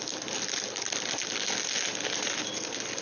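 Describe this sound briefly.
Clear plastic wrap crinkling in irregular bursts as popcorn balls are wrapped in it by hand.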